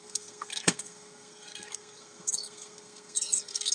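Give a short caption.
Metal frame tubes and parts of an Otter X-Over ice-fishing shanty being handled and fitted together: scattered clinks, rattles, knocks and scrapes in irregular bursts, over a steady hum.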